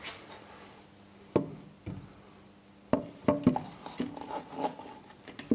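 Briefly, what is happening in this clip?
Heavy metal table of a Thörns T2 tool grinder being set and worked onto its slideways by hand: a run of irregular metal-on-metal knocks and clunks with scraping in between.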